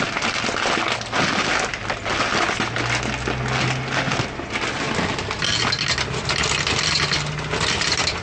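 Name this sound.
dry pasta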